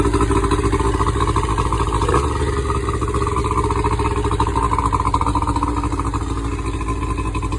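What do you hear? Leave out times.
Evinrude 60 hp two-stroke outboard engine running steadily with its cowling off, cooled by a garden hose.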